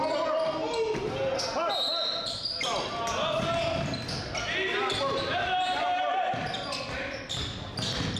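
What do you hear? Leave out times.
Basketball being dribbled on a hardwood gym floor during a game, with voices of players and spectators throughout, echoing in the large hall.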